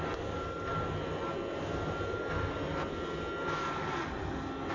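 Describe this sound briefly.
A 1969 Hoover Dustette handheld vacuum cleaner running steadily with a motor whine.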